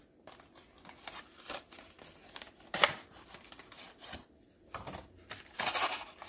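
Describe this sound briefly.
Cardboard toy packaging being torn open by hand.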